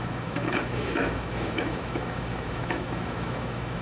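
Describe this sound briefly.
A few light clicks and taps of small metal hardware being handled, as threaded cooler standoffs are turned down by hand onto backplate screws through a motherboard.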